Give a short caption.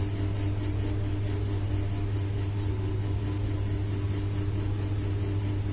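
A steady, even low hum with no change.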